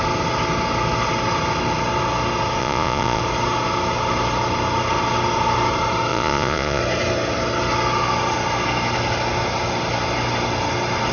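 Steady machinery hum made up of several steady tones, holding unchanged in pitch and level.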